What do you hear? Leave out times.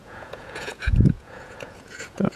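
Handling noise as a glass incandescent bulb is worked in its plastic lamp holder on a wooden board.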